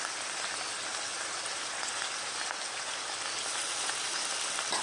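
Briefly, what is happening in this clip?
Steady sizzle of bitter gourd, onions and chicken frying in oil in a wok, with a few faint clicks as chopped tomatoes are dropped in.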